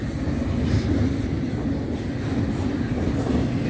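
Double-stack intermodal freight train rolling past close by: the container well cars make a loud, steady, low rolling rumble on the rails.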